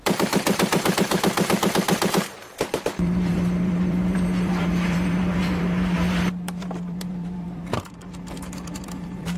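Browning M2 .50 calibre heavy machine gun firing a rapid, evenly paced burst of about two seconds, then a few more shots. A steady low hum follows, with scattered clicks near the end.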